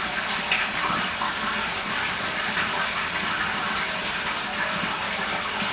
Beselich Niedertiefenbach, Grabenstr. - water in drain
little creek and other waters running in a canal below the street.